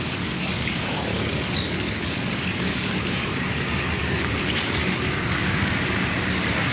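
Steady, even rushing outdoor background noise with no distinct events.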